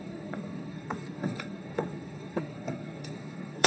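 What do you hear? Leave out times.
Wooden spoon stirring minced garlic in melted butter in a stainless steel skillet.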